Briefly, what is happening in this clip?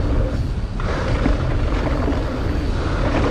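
Mountain bike ridden down a dirt jump line: a steady low rush of wind and tyre noise on dirt, with a knock now and then.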